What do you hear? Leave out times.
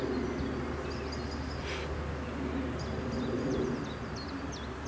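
Outdoor ambience.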